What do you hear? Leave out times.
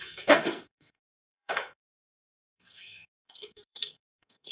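Rummaging through makeup items: clinks, knocks and rustling of small containers being moved about.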